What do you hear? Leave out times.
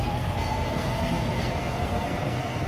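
Sydney Metro Alstom Metropolis driverless train pulling away and accelerating: its electric traction whine rises in pitch in several steps over a low rumble of the wheels.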